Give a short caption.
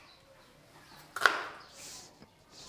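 Kitchen knife knocking on a bamboo cutting board as garlic and shallots are crushed under the flat of the blade: four sharp knocks.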